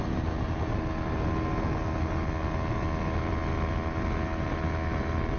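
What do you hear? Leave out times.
Sport motorcycle's engine running steadily at highway cruising speed under heavy wind rush.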